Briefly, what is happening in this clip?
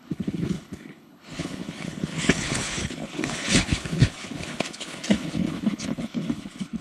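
Footsteps crunching through deep snow, mixed with the rustle of a heavy winter coat.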